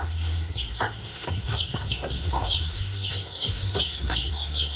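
Chickens peeping: short, high, falling notes, two or three a second, over a steady low hum, with scattered light knocks from a wooden handle being worked into an aluminium pole.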